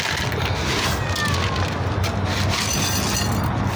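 Dry cat food rattling and rustling in short bursts as it is scooped out by hand, over a low steady hum.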